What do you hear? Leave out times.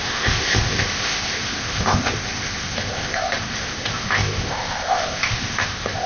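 Chopped meat sizzling in a hot wok while a spatula scrapes and taps against the pan as it is stir-fried.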